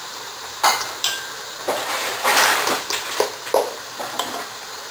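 Metal fork scraping and clinking against a stainless steel pan as it breaks up ground meat frying in oil, over a faint sizzle. Several sharp clinks come at irregular moments, with a longer scrape about halfway through.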